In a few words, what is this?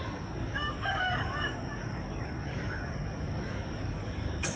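rooster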